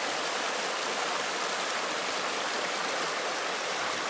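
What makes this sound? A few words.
stream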